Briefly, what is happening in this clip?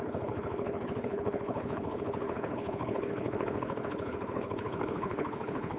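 An engine running steadily at an even pitch, with three very brief dropouts.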